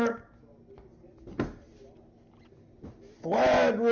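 A man's brief wordless voice sounds, at the start and again near the end, with a single sharp tap about one and a half seconds in.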